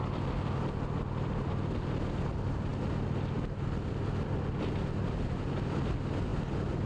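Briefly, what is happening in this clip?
Indian Springfield Dark Horse's 111 cubic inch V-twin running steadily at highway cruising speed, with a constant rush of wind and road noise over it.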